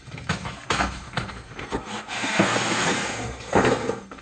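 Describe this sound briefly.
Hand handling noises on a wooden desktop: a run of clicks and knocks.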